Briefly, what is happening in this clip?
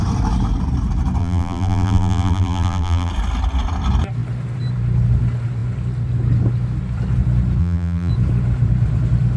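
Engines of performance catamaran powerboats running at low speed: a loud, deep, steady engine sound.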